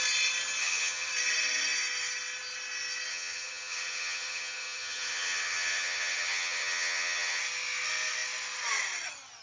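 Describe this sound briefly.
Compact corded circular saw cutting a luxury vinyl plank, in two runs.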